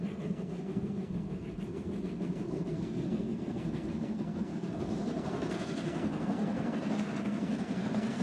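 Steam trains running at speed, heard from an open coach window: wheels clattering on the rails, with the exhaust of the class 52 steam locomotive working hard on the parallel track. The sound grows louder in the second half as the locomotive draws alongside.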